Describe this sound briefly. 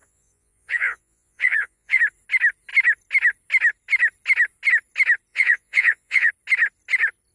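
Female grey francolin (teetar) calling.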